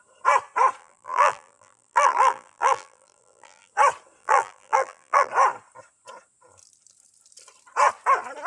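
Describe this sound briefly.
Yellow Labrador barking in quick runs of short barks.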